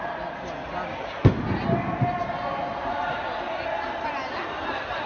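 Several people talking at once, with one sharp knock about a second in, the loudest sound, and a couple of softer knocks just after.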